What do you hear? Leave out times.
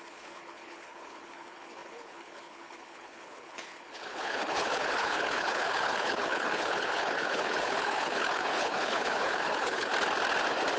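A pair of Class 37 diesel locomotives, English Electric V12 engines, hauling a train.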